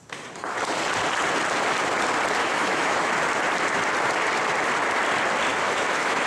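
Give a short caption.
Audience applauding.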